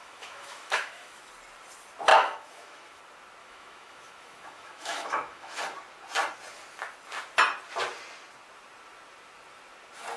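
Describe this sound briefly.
Long lengths of sawn mast timber being lifted, set down and shifted against each other on a bench.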